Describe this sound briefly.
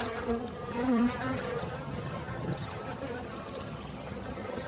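Honey bees buzzing around an open hive: a steady hum from the colony.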